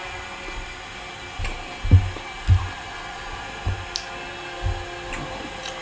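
Steady mechanical drone from work going on next door, with a run of irregular heavy low thuds, the loudest about two seconds in, and a few faint clicks.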